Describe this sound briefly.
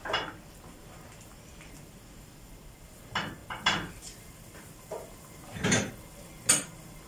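Kitchen utensils knocking against a cooking pot and dishes.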